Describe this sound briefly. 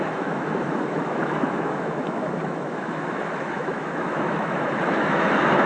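Sea waves washing in.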